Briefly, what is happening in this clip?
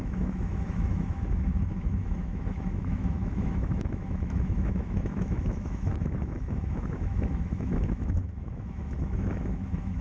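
Steady wind rushing over the microphone with a continuous low rumble, as from a road bike ridden at speed.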